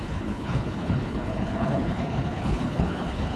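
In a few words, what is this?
train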